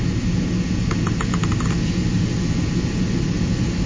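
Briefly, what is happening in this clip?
Steady low hum of the playing hall.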